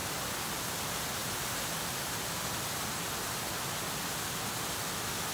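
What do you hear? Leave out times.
Gentle waterfall on a stream, water pouring and splashing in a steady, unchanging rush.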